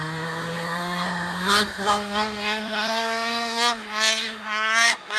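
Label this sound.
snowmobile engine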